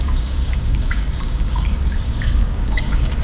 Maribor, Nova vas, car park - dripping water
car park in a bad shape, water seeps through the ceiling
(SD702 DPA4060)
Maribor, Slovenia